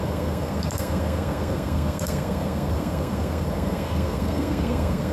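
A few sharp pointer-button clicks while choosing Restart from the Windows Start menu: a quick pair about half a second in, another about two seconds in, and one more near the end.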